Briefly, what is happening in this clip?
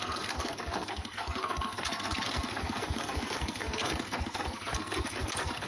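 Single-cylinder Kubota ZT155 diesel of a two-wheel walking tractor running with a steady, rapid thudding beat, growing louder as it comes closer.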